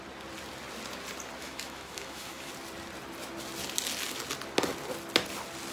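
Plastic bubble wrap faintly rustling and crinkling as it is handled, getting busier about three and a half seconds in, with two sharp clicks about half a second apart near the end.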